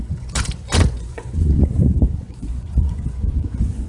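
Bicycle rolling over an asphalt path, heard as an uneven low rumble with wind buffeting the camera microphone. Two short rattles come about half a second and a second in.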